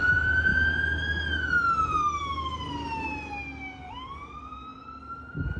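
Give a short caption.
An ambulance's engine rumbles as it pulls away.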